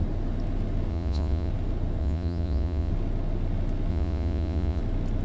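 Steady low rumble of road traffic, with a couple of faint high chirps about halfway through.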